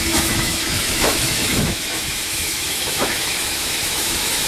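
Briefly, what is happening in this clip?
An Austerity 0-6-0 saddle tank steam locomotive moving slowly, with a steady hiss of steam over a low rumble and a few sharp clanks.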